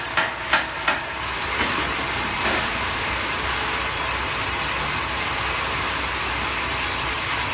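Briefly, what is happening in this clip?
Vibratory bowl feeder running: a steady buzzing rattle of small parts being shaken up the bowl's spiral track.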